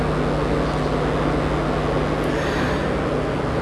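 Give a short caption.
Steady low hum over a background hiss.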